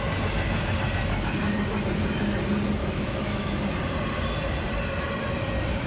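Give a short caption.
Freight train of empty intermodal well cars rolling past, a steady continuous rumble of wheels on the rails.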